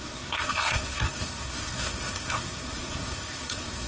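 Light plastic clicks and taps as toy swords are handled and pushed into the slots of a plastic pop-up pirate barrel: a quick cluster about a second in, and a single click near the end.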